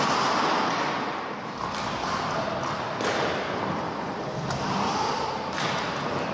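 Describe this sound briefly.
Roller hockey play: skate wheels rolling on the rink floor under a run of sharp knocks and thuds from sticks, ball and boards.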